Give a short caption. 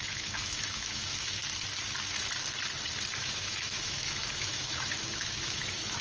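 Pomfret pieces shallow-frying in bubbling oil in a pan.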